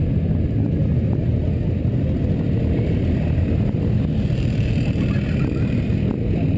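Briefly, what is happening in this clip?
Motorcycle engines, the rider's own Yamaha XJ among them, running steadily at low parade speed, heard as a dense low rumble on a helmet-mounted camera.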